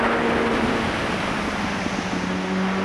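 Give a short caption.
Sport motorcycle engine heard from the rider's seat on the move. Its pitch rises and falls with the throttle through the ride, under heavy rushing wind noise.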